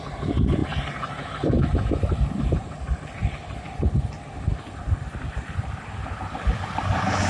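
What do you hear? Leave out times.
Wind buffeting the microphone in irregular gusts over road traffic noise.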